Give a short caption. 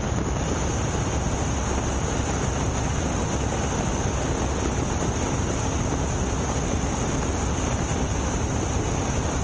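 Boeing Stearman biplane's radial engine and the airflow over its open cockpit in flight, a steady noise with wind on the microphone that does not change.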